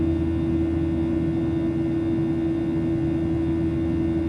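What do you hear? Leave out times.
Steady cabin noise inside a Boeing 737-800 airliner on the ground before takeoff. A constant low hum carries one held mid-pitched tone above it.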